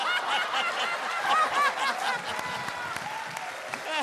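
A studio audience laughing and applauding, many voices at once, easing off near the end.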